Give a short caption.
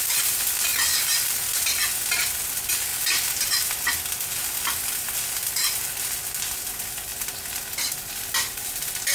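Chopped onion sizzling in hot oil in a stainless steel wok, with a metal spatula scraping and clicking against the pan as it is stirred.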